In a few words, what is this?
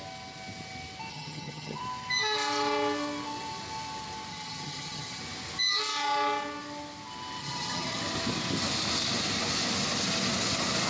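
freight train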